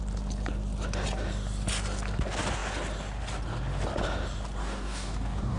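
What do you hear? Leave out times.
A shovel blade pushed into mulch and soil around a plant clump, cutting through the roots: scattered scrapes and crunches, over a steady low rumble.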